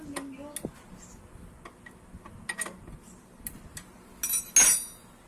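Metal clicks and clinks from an 8 mm T-wrench working the bolts of a scooter's metal magneto inner cover. A sharp, ringing metallic clink about four and a half seconds in is the loudest sound.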